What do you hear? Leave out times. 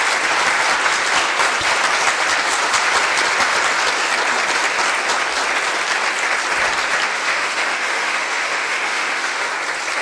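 Audience applauding.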